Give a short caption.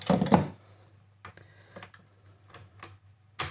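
Scattered plastic clicks and knocks from an RJ45 cable tester being handled and plugged into the ports of a Cat6 faceplate, in irregular clusters, over a faint steady hum.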